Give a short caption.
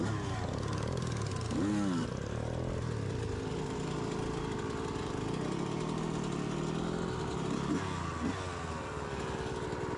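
Dirt bike engine running and revving, its pitch climbing and dropping several times as it accelerates and backs off.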